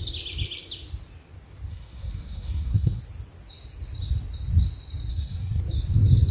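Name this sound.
bird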